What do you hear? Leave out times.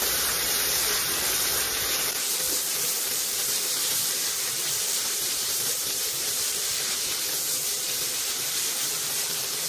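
Meat and sliced red onion sizzling in a hot wok, with a few sharp clicks of the spatula against the pan.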